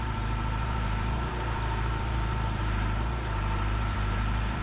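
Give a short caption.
John Deere 210LE skip loader tractor's diesel engine running.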